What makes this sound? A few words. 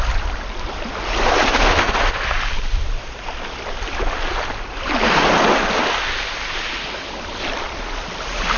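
ocean waves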